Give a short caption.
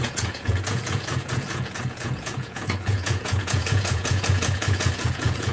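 Domestic sewing machine stitching a seam through layered fabric.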